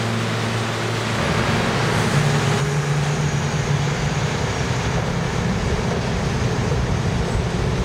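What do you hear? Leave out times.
New York City subway train rolling along a station platform: a steady, even rumble of steel wheels on the rails.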